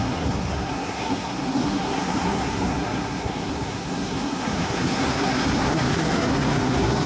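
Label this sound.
ocean waves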